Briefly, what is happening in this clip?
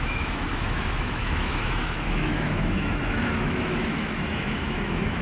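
Busy city road traffic: cars, buses and scooters passing.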